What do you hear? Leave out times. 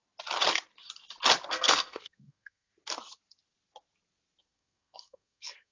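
Paper pages of a Bible being leafed through: a run of irregular dry rustles and crackles with short pauses between them.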